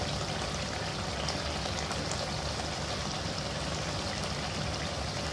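Mutton karahi gravy sizzling softly in the pan: a steady, even hiss of oil and gravy cooking, with a faint pop now and then.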